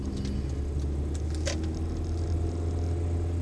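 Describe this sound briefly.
Engine and road noise inside a moving car, heard through a dash camera's built-in microphone.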